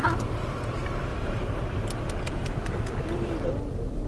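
Car moving slowly, heard from inside the cabin: a steady low rumble of engine and tyre noise.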